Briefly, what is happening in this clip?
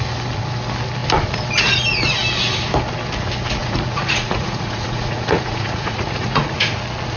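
Wooden spatula stirring shrimp and vegetables in a wok, with scattered sharp knocks and a brief scrape against the pan, over a steady low sizzle of the sauce.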